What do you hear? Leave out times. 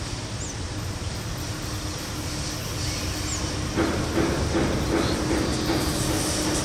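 A few short bird chirps over a quiet background.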